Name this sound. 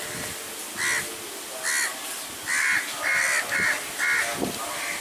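crow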